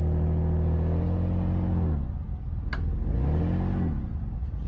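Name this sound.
car engine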